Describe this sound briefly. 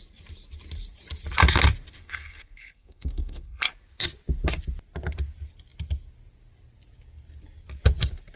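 Hand work on the clutch housing parts.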